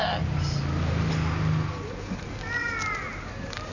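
A young woman laughing briefly at the start over a low background hum, then a short chirping animal call about three quarters of the way through.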